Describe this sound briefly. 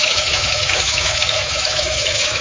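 Cilung batter hitting hot cooking oil in a wok and sizzling.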